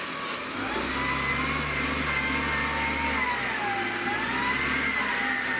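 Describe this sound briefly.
Wheel loader's diesel engine running under load and revving up and down, with a whine that rises and falls along with the engine speed as it strains to pull a wrecked dump truck.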